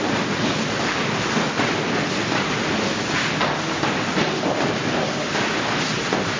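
Heavy battle ropes slapping the floor again and again during jumping jacks, heard over a steady noisy din.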